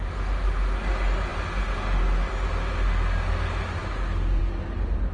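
Steady low background rumble with no clear events, its energy heaviest in the deep bass.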